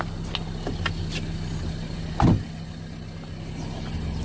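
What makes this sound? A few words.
car door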